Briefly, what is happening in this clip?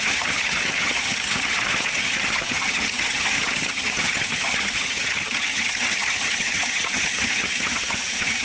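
Water spraying and raining down inside a dam outlet: a steady, dense spatter of drops with a crackling hiss.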